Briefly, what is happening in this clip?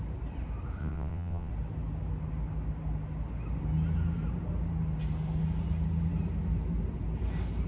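Diesel locomotive engine rumbling low.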